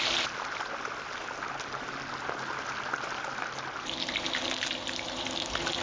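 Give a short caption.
Whole kole fish deep-frying in hot oil in a cast-iron skillet: a steady sizzle full of small crackles and pops.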